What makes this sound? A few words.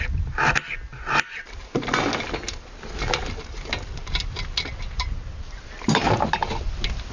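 knife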